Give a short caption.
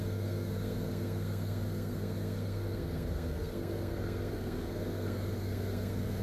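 A 1970 Chevy C50 dump truck's engine running steadily under way, heard from the cab, with road noise; the engine note shifts to a new pitch a few times.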